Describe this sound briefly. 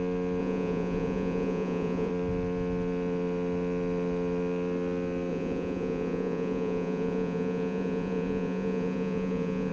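Mosquito Air helicopter's two-stroke engine running steadily with the rotor turning, a strong even hum.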